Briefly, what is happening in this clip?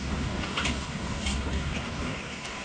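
Shantui DH17 crawler bulldozer's diesel engine running under load as the machine crawls on a lowboy trailer, with a few sharp metallic clanks from its steel tracks on the trailer deck.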